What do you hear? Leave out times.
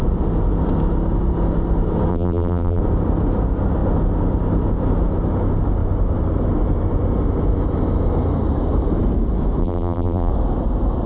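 Suzuki GSX-8R's parallel-twin engine under way.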